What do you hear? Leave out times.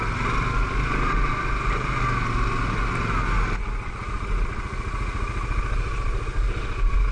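CFMoto X5 quad's engine running continuously as it rides over grass, rising and falling a little with the throttle.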